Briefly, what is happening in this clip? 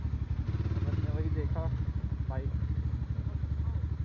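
Mahindra Mojo's 295 cc single-cylinder engine running steadily while the bike is ridden slowly, its exhaust pulsing fast and evenly.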